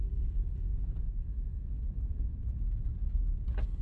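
Low, steady rumble of a Suzuki Escudo's 1.6-litre G16B four-cylinder engine heard from inside the cabin. One short click comes near the end.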